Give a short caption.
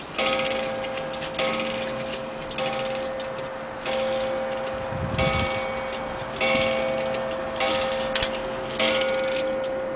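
Antique French slate and marble mantel clock striking the hour as its minute hand is set to twelve.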